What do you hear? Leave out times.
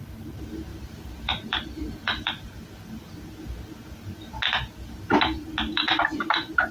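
Irregular runs of computer-keyboard typing heard over a phone line through a speakerphone, the keystrokes coming in short clusters with pauses between.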